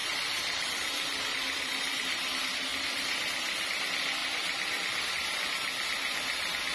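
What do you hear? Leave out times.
Band sawmill blade sawing lengthwise through a thick acacia log, with its motor driving the blade: a steady high whine over a dense hiss.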